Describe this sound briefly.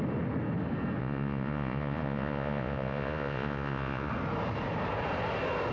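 Boeing 737-800 jet engines at takeoff thrust: a loud rumble and whine that builds as the airliner climbs out low overhead.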